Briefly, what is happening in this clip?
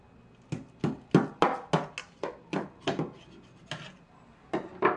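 Chef's knife cutting down through a slab of acorn jelly in a stainless steel bowl, the blade knocking on the bowl's bottom.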